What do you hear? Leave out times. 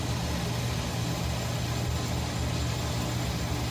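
Gas furnace running with a steady low hum, with scattered sharp clicks now and then.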